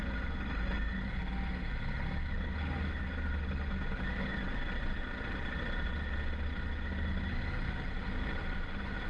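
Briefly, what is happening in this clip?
BMW R1200GS Adventure's boxer-twin engine running steadily as the motorcycle rolls slowly along behind traffic, with a strong low rumble.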